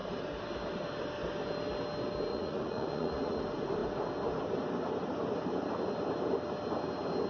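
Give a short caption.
Vacuum-cleaner motor used as a homemade air blower, running with a steady whine while it pushes air down a PVC pipe into a bucket of water. The water bubbles and churns hard.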